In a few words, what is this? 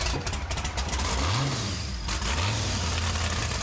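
V12 engine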